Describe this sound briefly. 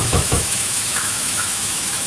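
Chicken mince and vegetables with shredded cabbage frying in a wok over a gas flame, a steady sizzle.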